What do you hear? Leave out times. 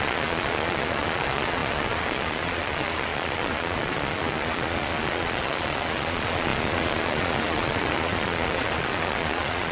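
Sea surf: a steady, continuous rushing wash of waves, rising and falling only slightly and slowly.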